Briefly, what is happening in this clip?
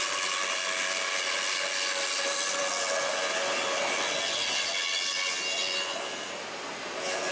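High-speed CNC router spindle milling a foam boat hull mould: a steady high-pitched whine with the hiss of the cutter chewing through the foam.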